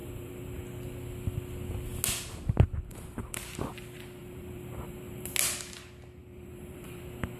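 Two quick swishes of a feather wand cat toy whipped through the air, with a sharp thump in between as the cat pounces, and a few light taps. A faint steady hum runs underneath.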